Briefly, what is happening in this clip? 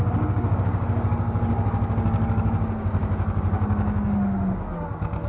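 Ursus C-330 tractor's two-cylinder diesel engine running hard under load while pulling a three-furrow plough, heard from inside the cab.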